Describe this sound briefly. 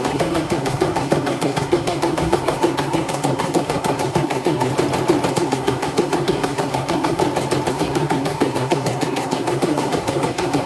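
CNY E960 computerised embroidery machine stitching a design, its needle bar and hoop drive keeping up a fast, even, unbroken rhythm. This is the test stitch-out after repair of its jammed drive, and it runs smoothly with no thread breaks.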